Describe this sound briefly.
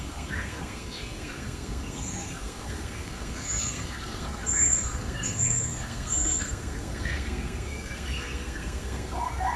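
Birds chirping and calling over a low steady background rumble.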